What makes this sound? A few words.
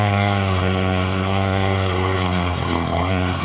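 chainsaw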